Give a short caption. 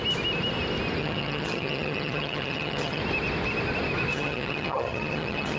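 Bicycle riding along a dirt trail: a steady rumble of tyres and wind over the microphone.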